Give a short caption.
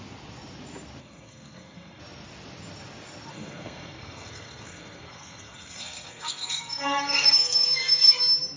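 Train brakes and wheels squealing on the rails.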